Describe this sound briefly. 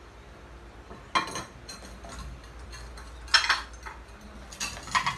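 Glazed, kiln-fired ceramic plates clinking against each other as they are stacked.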